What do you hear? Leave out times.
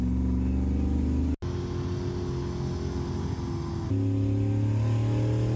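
Truck engine running hard under load during a truck pull, heard from inside the cab.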